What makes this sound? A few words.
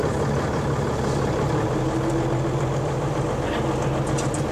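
bus engine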